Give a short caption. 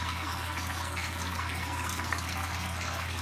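Aquarium running: water trickling and dripping over a steady low hum from the tank's equipment.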